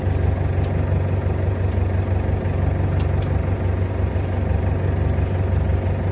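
Fishing boat's engine idling with a steady low rumble.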